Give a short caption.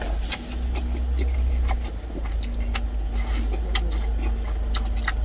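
Chewing and small mouth clicks from a man eating food, over a steady low hum.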